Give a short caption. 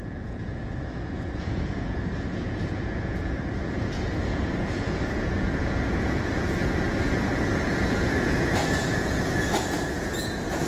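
New York City Subway 6 train running into the station.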